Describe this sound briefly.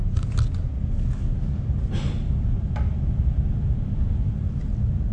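Steady low rumble of a large car ferry's machinery heard inside its passenger lounge.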